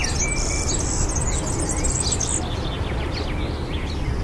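Songbirds chirping and twittering, with short rising and falling calls and buzzy trills in the first half. A steady low background rumble runs underneath.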